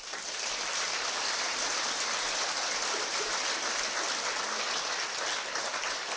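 Audience applauding, loud and steady, breaking out right at the start.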